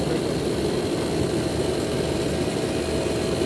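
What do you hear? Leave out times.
Air-conditioning condensing unit with Copeland scroll compressors running loud and steady with a faint hum.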